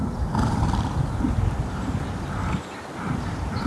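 Ridden horse walking on a sand arena surface: soft, regular hoofbeats, with a brief hiss about half a second in.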